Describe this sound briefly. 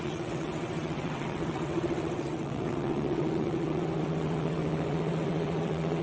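5-gallon bottled water filling and capping line running: a steady machine hum with hissing that comes and goes.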